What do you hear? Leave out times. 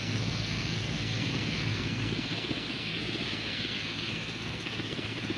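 Mil Mi-17 helicopter's turbines and rotors running loud and steady through lift-off and departure, a rushing turbine sound over a pulsing low rotor beat.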